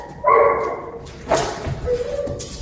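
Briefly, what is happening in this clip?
Young dog whining: one long high whine with a slight downward slide.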